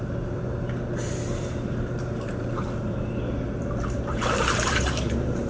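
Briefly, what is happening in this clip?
A clothed person falling into a swimming pool.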